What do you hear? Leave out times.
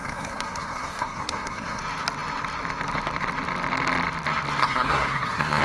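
A dirt-track race car's engine heard from on board, revving up and down through the gears over a haze of wind and tyre noise.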